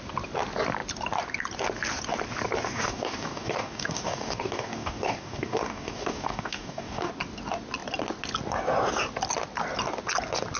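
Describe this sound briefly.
Close-miked mouth sounds of a person eating wild raspberries: chewing with many quick, irregular wet clicks and smacks.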